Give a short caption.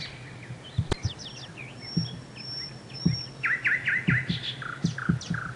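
Wild songbirds singing, several birds overlapping in repeated short trilled phrases. A single sharp click.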